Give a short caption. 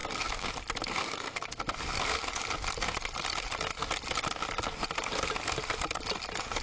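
Heavy hail pelting the ground and rocks in a dense, steady clatter of fine clicks.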